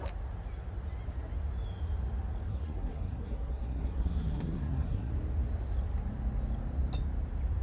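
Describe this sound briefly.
Outdoor background with a steady high-pitched tone and a low rumble, repeated faint short chirps, and a few scattered clicks and rustles from hands smoothing masking tape onto a car fender.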